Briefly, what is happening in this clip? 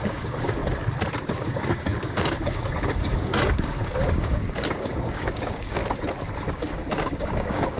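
Steady rumble of wind on the microphone and water moving along a small boat's hull, with scattered light clicks and knocks from rod, reel and tackle being handled.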